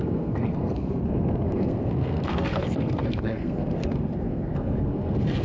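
Steady wind and water noise on a small kayak at sea, with a few sharp clicks and taps from handling the fishing gear, several of them close together around the middle.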